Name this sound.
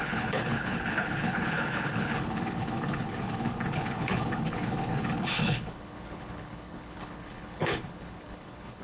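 gramophone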